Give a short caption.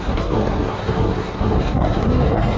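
Wind buffeting the camera microphone and wheels rumbling over loose slate gravel as a gravity-powered quarry kart rolls downhill.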